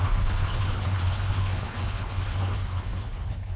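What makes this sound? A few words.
car engine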